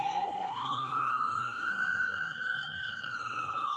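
Ambulance siren in a slow wail. The pitch falls, jumps back up about half a second in, climbs steadily for a couple of seconds, then falls again.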